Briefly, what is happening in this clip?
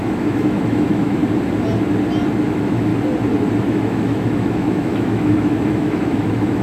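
Airliner cabin noise heard from a window seat: the steady drone of jet engines and rushing airflow, with a constant low hum under it.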